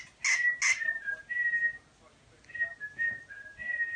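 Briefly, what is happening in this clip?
Cockatiel chirping in quick runs of short, sharp calls.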